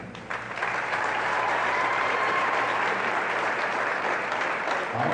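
Crowd applauding in a gymnasium, starting about half a second in and running until a man's voice comes back near the end.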